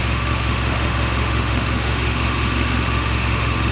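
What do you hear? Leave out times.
Electric scroll saw running with its blade reciprocating through a 30 mm pine board in a wavy cut, a steady buzzing drone.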